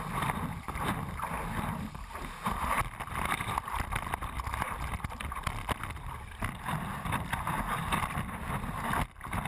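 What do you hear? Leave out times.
Steady rush of wind and breaking wave water over a board-mounted action camera as a stand-up paddleboard rides a wave, dense and muffled, with a few sudden brief dropouts.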